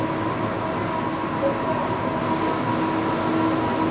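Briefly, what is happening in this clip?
Heavy construction machinery running with a steady drone and several steady humming tones, at a tunnel shaft where a crawler crane is lowering a suspended concrete mixer truck.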